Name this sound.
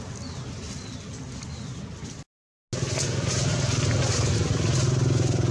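vehicle engine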